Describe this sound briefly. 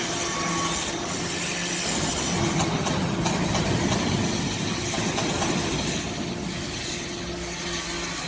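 Hydraulic metal-chip briquetting press and its chip conveyor running: a steady motor hum under a dense mechanical noise that changes character a few times.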